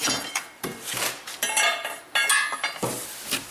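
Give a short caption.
Black metal frame tubes of a riding-mower bagger kit clanking and knocking against each other as they are lifted out of a cardboard box.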